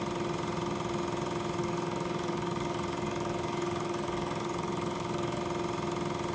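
Steady faint hum from the film transfer equipment, carrying one constant low tone and an even hiss, unchanged throughout; the regular 8mm footage itself has no soundtrack.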